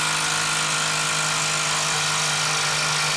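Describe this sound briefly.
Hilti SID 2-A 12-volt impact driver hammering steadily without a break as it backs a long screw out of pressure-treated wood.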